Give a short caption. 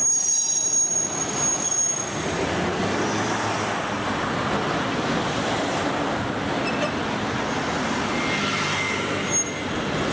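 Iyo Railway Type 50 streetcar rolling along street track with a steady rumble.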